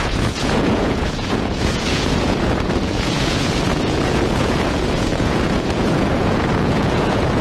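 Loud, steady rush of freefall wind buffeting a hand-held action camera's microphone.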